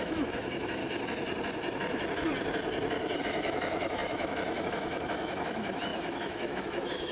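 Steady babble of many voices in a crowd, with a few short high-pitched calls near the end.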